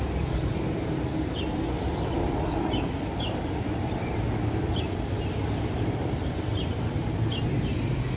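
Steady low rumble of city traffic, with short high chirps of small birds coming every second or so.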